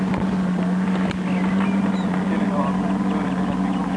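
Engine of a radio-controlled model airplane droning steadily at a constant pitch as it flies overhead.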